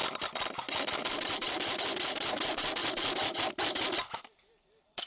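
Airsoft electric gun firing a long full-auto burst close by: a very rapid string of shots over a steady motor whine, stopping about three and a half seconds in, followed by a single sharp shot near the end.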